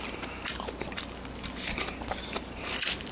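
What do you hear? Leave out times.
Close-miked eating of Jjapaghetti black-bean instant noodles: chewing and slurping.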